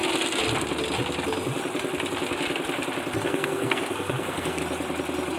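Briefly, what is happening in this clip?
Concrete mixer's engine running steadily with a fast, even beat.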